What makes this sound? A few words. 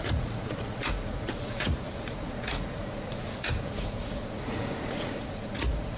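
trading cards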